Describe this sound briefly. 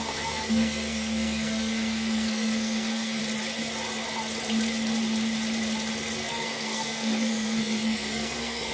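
Water running steadily from a tap into a sink.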